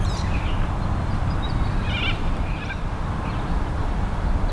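Wind buffeting the microphone as a steady low rumble, with a few short bird chirps about two seconds in and again near the end.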